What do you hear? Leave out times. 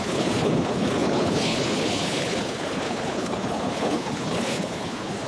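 Heavy ocean surf breaking and washing over lava rocks: a continuous rushing of white water that swells a few times as bigger waves come in.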